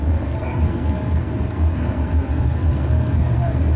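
Steady low rumbling background noise with no speech.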